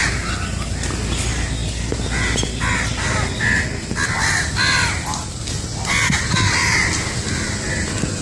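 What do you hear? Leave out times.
Crows cawing, many short calls one after another throughout.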